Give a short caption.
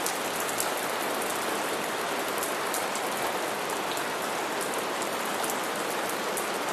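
Steady rain falling on a roof: a dense, even hiss scattered with many small drop ticks.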